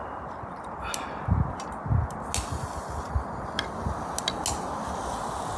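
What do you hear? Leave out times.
Metal clinks and knocks at a small steel wood-burning camp stove as sticks and a pan are handled on it.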